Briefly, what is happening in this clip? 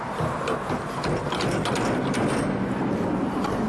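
Metal rattling and clicking of a shipping container's rear-door locking bars and latch handles being worked by hand.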